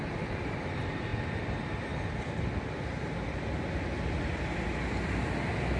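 Steady, even hum of city traffic.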